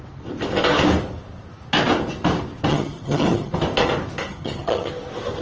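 A length of angle iron being knocked and slid against the thin galvanised steel of a light shelving panel: a scrape about half a second in, then a run of clunks and scraping rattles from about one and a half seconds in.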